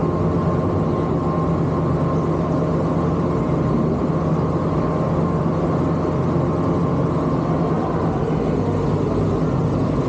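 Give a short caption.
Steady machinery drone of an Intamin rapid river ride's station, a constant hum with several held tones.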